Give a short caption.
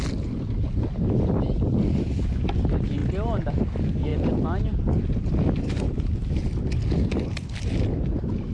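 Wind rumbling on the microphone, with the rustle and frequent knocks of a wet nylon trammel net being hauled by hand into a small boat.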